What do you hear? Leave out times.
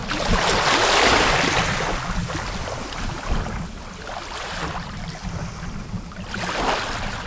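Seawater splashing and lapping as walruses swim at the surface, rising in a few separate surges of splash, over a steady low rumble.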